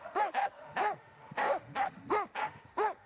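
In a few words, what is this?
dog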